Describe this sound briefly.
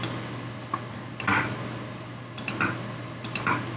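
Computer mouse and keyboard clicks: a scattered series of faint, short clicks, many in quick pairs.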